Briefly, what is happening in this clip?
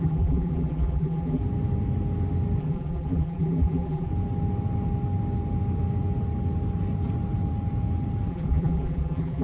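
Airbus A319 cabin noise heard from a window seat over the wing: a loud, steady rush of jet engines and airflow with two steady engine hums on top.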